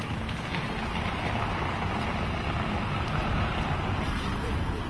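Steady outdoor street ambience with wind rumbling on the microphone.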